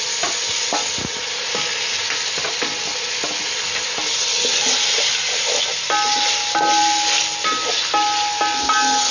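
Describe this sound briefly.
Meat and onions sizzling in hot oil in a steel pot while a wooden spoon stirs, scraping and knocking against the pot.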